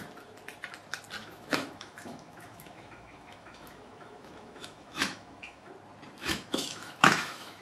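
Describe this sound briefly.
Plastic film and tape wrapping on a parcel crinkling and rustling as hands grip and work at it, with irregular clicks and scrapes in scattered bursts and quiet gaps between.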